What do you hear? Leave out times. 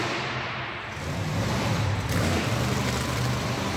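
Monster truck engines revving hard, the pitch climbing and dropping over and over as the trucks accelerate and ease off.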